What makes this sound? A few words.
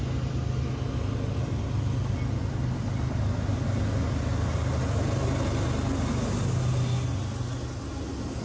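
freight train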